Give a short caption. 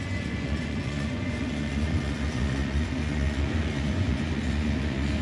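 Long freight train of Eas open goods wagons rolling past at a steady speed, a continuous rumble of wheels on rail.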